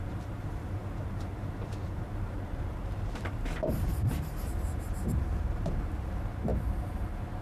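Low steady rumble of room noise with scattered soft knocks, the sharpest about three and a half seconds in, as a stylus is drawn and tapped across an interactive whiteboard.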